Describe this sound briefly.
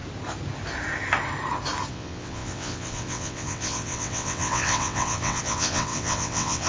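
Coloured pencil shading on paper.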